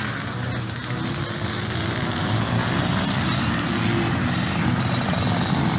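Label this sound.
motorcycle engine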